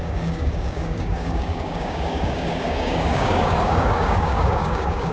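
Wind rumble on the microphone and road noise from a moving e-bike, with a rush of noise that builds to a peak about three and a half seconds in and then eases off.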